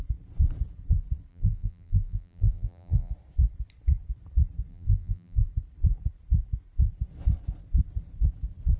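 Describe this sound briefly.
Heartbeat.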